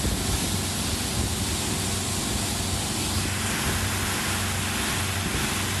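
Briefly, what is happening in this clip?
Boat engine running at speed, with water rushing and splashing against the hull and wind buffeting the microphone.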